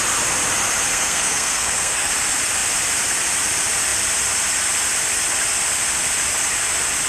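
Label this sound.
small waterfall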